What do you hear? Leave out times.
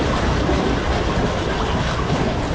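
Steady wind noise on the microphone: a low rumble with hiss, without clear breaks.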